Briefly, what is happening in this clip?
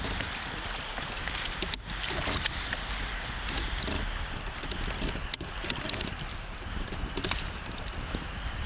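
Wind rumbling on the microphone over water sloshing against a small kayak's hull, a steady noise throughout, with a few faint clicks.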